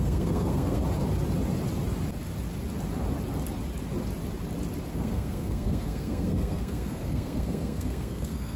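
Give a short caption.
Steady rain with thunder rolling in long, low rumbles.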